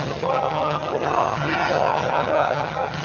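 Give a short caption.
Several young people talking and calling out in a large sports hall, with balls bouncing and thudding on the court floor throughout.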